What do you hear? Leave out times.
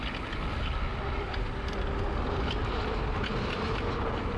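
Mountain bike rolling downhill on a trail.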